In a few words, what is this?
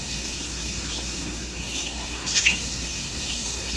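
water tap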